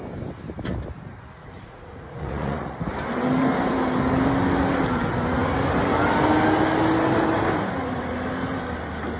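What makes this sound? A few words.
forklift engine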